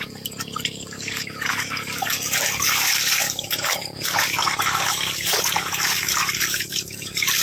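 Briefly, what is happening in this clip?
Water splashing, trickling and pouring in irregular bursts as a person bathes in shallow water, scooping with a bucket and dipping a cloth.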